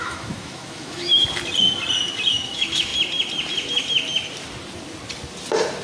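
A small bird calling faintly: a few high whistled notes, then a quick trill of about eight notes a second. Two sharp knocks near the end.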